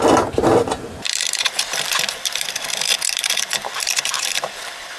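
Quick light clicks, taps and rattles of a scale RC crawler truck's hard plastic body and its 3D-printed parts being handled and turned over by hand. The small clicks start about a second in and keep coming.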